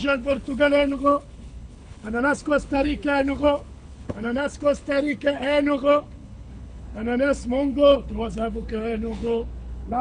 Père-Lachaise, Paris, France - Pere-Lachaise Market at Ménilmontant
Pere-Lachaise Market
Bd de Menilmontant, between rue des Panoyaux and rue des Cendriers.
Tuesday, Friday, 7 a.m. to 2.30 p.m.
Zoom H4n
8 August, 10:30